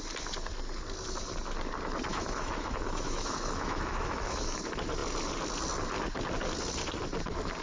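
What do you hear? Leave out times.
Mountain bike ridden along a dirt singletrack: tyres rolling over dirt.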